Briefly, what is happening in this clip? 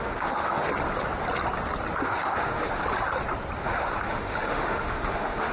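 Seawater sloshing and splashing close up around a person wading through shallow surf.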